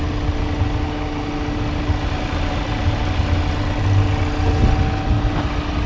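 Audi turbocharged TFSI petrol engine idling steadily, heard over the open engine bay: an even low rumble with a steady hum above it. It sounds healthy: "doesn't sound bad."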